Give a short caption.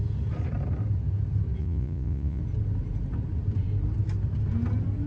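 Rotary snowblower's engine and blower head running hard under load, heard from inside the cab: a steady heavy drone with a pitched whine that rises and falls as the load changes.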